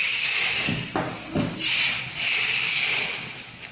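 Fiber stripper and hands working on an optical fiber to strip its coating: several scraping, rubbing strokes, with two small clicks a second and one and a half seconds in.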